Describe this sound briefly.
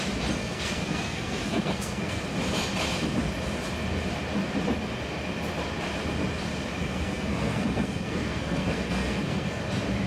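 Taiwan Railways Fu-Hsing class passenger train heard from inside the coach while running.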